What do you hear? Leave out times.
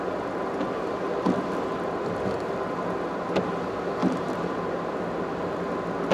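Steady road and tyre noise of a car driving on an expressway, heard from inside the car.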